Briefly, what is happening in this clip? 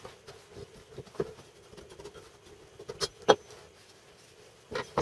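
Scattered clicks and knocks of small wooden and plastic clamp parts being handled and set down on a wooden tabletop.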